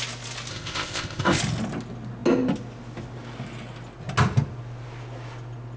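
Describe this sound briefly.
Kitchen work sounds: scattered sharp knocks and clatters of utensils and equipment.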